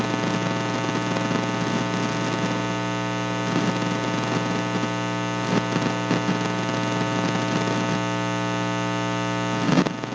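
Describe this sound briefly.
Electrical mains hum.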